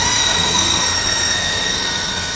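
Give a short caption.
E-Sky Lama V4 coaxial electric RC helicopter in flight: a steady high-pitched motor whine with rotor hiss, growing fainter as it moves away.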